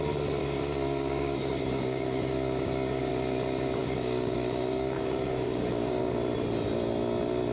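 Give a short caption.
Kawasaki KLX300R dirt bike's single-cylinder four-stroke engine heard up close from the handlebars, running at a steady cruising speed.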